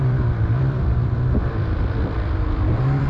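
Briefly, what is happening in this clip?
850cc two-stroke mountain snowmobile engine running at a steady low speed.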